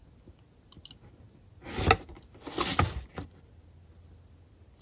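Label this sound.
paper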